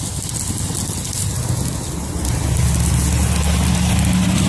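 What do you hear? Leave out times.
Wood fire of beech with apple and cherry wood crackling, with many scattered sharp pops over a steady low noise.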